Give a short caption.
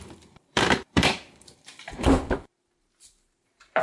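Kitchen handling noises: scattered short knocks, clatters and thuds in several clusters.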